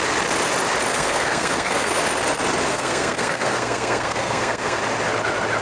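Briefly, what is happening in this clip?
Motorcycle engine running at road speed under a heavy rush of wind noise on an onboard camera's microphone, its note rising and falling a few times with the throttle.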